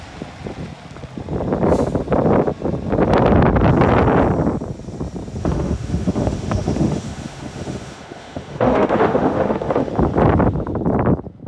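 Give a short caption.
Clark forklift with a hay squeeze attachment running as it drives and turns on a gravel road; the engine sound swells and drops several times.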